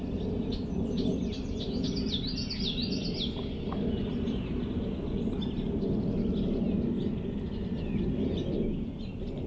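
A songbird sings a quick run of high, repeated notes from about a half to three seconds in, with scattered fainter chirps, over a steady low rumble.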